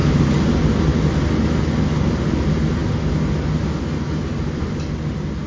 No., Fuqun Street, Xiangshan District, Hsinchu City, Taiwan - Scaffolding Removal
Workers take down scaffolding from a nearby house and load it into a truck. Fuqun Gardens community. Recorded from the front porch. Stereo mics (Audiotalaia-Primo ECM 172), recorded via Olympus LS-10.